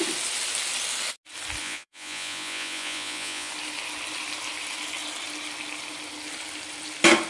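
Water poured from a bowl into a hot pan of ground coconut paste and tomato masala, running in and bubbling with a steady hiss. The sound cuts out twice briefly about a second in, and there is a short louder noise near the end.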